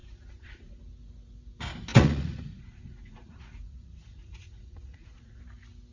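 A fiberglass roadster deck lid being shut: one loud, sharp thud about one and a half seconds in as it closes onto its bear claw latch.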